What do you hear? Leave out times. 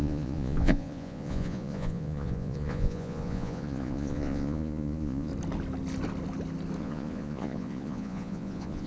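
Motorboat engine droning steadily across the water, its pitch shifting up and down in steps several times. Wind buffets the microphone.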